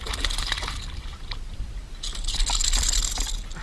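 A hooked peacock bass thrashing and splashing at the water's surface, in two spells of splashing.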